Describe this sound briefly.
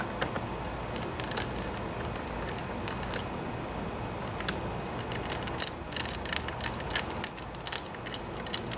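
A screwdriver and its screws clicking and tapping against a lawnmower engine's plastic recoil-starter cover as the cover is refitted: scattered small clicks.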